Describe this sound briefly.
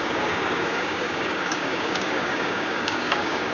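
Jalebis frying in a wide pan of hot oil, a steady sizzle, with a few sharp metal clicks as the wire skimmer and spatula touch the pan. Indistinct voices and street noise sit underneath.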